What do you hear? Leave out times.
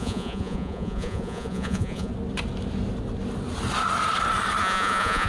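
Toy front loader scraping and tipping sand into a toy dump truck, with small gritty clicks and scrapes.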